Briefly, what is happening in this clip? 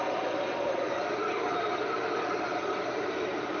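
Handheld hair dryer running steadily while blowing on wet hair.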